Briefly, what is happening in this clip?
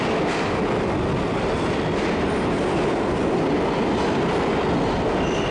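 R46 subway train pulling into an underground station: a loud, steady rumble of steel wheels on the rails, with a few short, high wheel squeals.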